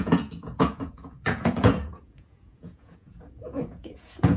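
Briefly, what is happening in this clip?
Plastic baby-bottle parts being handled and set down on a shelf.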